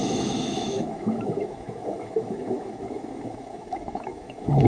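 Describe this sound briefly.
A scuba diver's own breathing through a regulator, heard underwater.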